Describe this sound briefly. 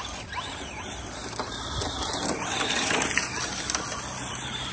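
ARRMA Mojave 4S electric RC desert truck driving and drifting on loose dirt: motor and tyres scrabbling on the ground, getting louder and softer several times as the truck comes near and goes away.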